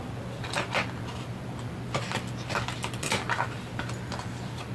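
Tarot cards being handled: a few light clicks and taps of card stock, a sharp one about a second in and a cluster between about two and three and a half seconds.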